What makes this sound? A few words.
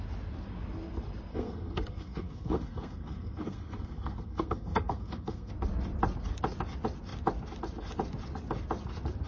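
clicks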